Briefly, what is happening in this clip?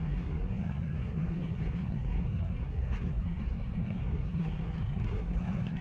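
Steady low drone inside the cabin of a US Navy P-8A Poseidon patrol aircraft in flight.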